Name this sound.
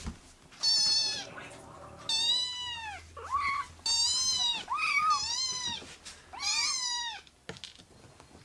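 kitten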